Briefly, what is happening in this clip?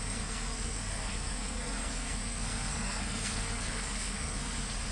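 Steady mechanical hiss and low hum, with a thin high whine over it, holding without change.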